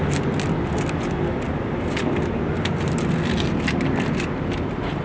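Light metallic clinks and rattles of the steel rods of a bundle of magnetic pickup tools being handled and coiled together, with a sharper click about four seconds in.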